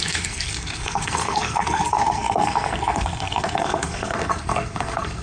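Tea pouring in a thin stream from a glass French press into a ceramic mug, a steady trickle and splash of liquid filling the mug.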